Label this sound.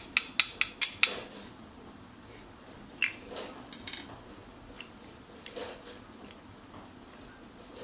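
screwdriver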